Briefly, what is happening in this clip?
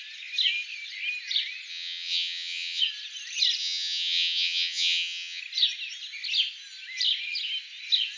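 A dense chorus of frogs giving rapid, high chirping calls.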